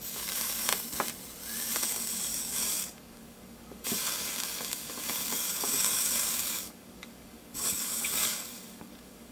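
Solder and flux sizzling under a hot soldering iron tip as solder wire is melted onto a copper-foiled stained glass seam. It comes in three stretches of a few seconds each, the last one shorter, with brief pauses between.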